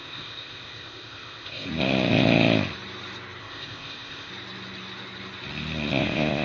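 A sleeping man snoring through his open mouth: two loud, rasping snores about four seconds apart.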